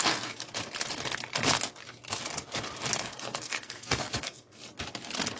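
Clear plastic bag holding a model kit's parts trees crinkling and rustling as it is handled, in irregular crackles.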